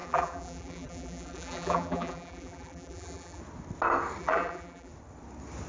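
Metal spoons clinking and scraping against a glass mixing bowl as thick cake batter is scooped out: a handful of sharp clinks and knocks, the loudest two a little after three and a half seconds in.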